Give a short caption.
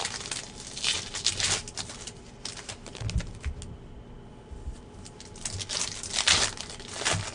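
Foil football trading-card packs being torn open and crinkled by hand, in irregular bursts of crackling, with loose cards handled in between.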